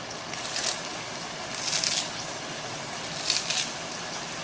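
Spiced mutton masala sizzling in oil in a pressure cooker, while a steel spoon stirs and scrapes through it with a few short scrapes.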